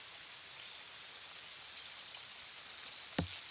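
An insect chirping in a fast, high-pitched pulsing trill that starts about halfway through, over a faint steady hiss. A single sharp knock comes near the end.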